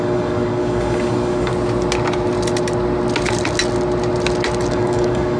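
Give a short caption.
Handheld micromotor manicure drill with a fine diamond bit running with a steady hum.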